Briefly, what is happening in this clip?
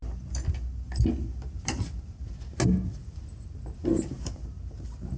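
Handling noises at a sewing machine.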